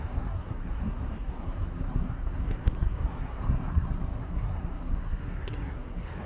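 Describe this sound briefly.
Road traffic heard from a moving bicycle.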